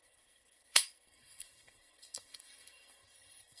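A cheap spring-powered airsoft pistol fires a single shot about a second in: one sharp snap, followed by a few faint mechanical clicks.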